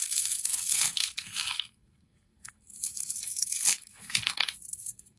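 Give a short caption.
A bar of soap being shaved and cut with a snap-off utility knife blade.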